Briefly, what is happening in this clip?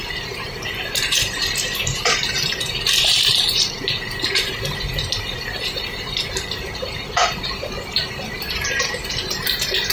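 Sliced potatoes shallow-frying in oil in a stainless steel pot: a faint sizzle broken by sporadic sharp pops of spattering oil.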